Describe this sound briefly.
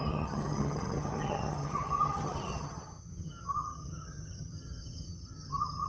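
Birds calling outdoors.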